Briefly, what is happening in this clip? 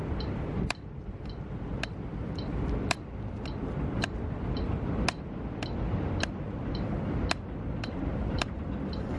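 Drumsticks striking a drum practice pad.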